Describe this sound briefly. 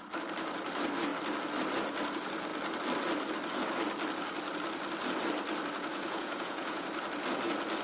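1952 Friden SW10 electro-mechanical calculator working through a long division, its motor-driven mechanism clattering rapidly and steadily as it cycles and shifts its carriage. The clatter starts abruptly when both divide keys are pressed.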